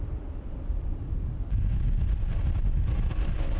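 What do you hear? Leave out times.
Wind buffeting the microphone over the rumble of a jet airliner's engines as it takes off and climbs away.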